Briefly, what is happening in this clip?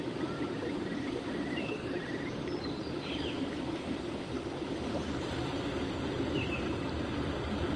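Steady sound of running water, like a stream, with short high chirps now and then.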